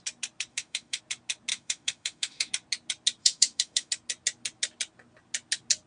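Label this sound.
paintbrush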